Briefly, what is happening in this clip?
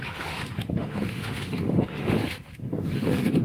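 Shallow brine sloshing and splashing in uneven surges as someone wades through it over a salt crust, with wind buffeting the microphone.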